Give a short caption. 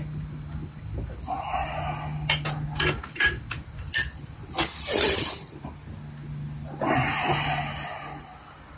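Metal clicks and clinks of a socket and torque wrench working round the bolts of a Ford AOD transmission pump, with a few loud breaths through the nose between them and a faint steady low hum underneath.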